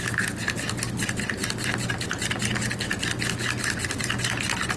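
Stir stick scraping around a small cup of yellow acrylic paint mixed with Floetrol pouring medium: a quick, irregular run of soft scratchy clicks.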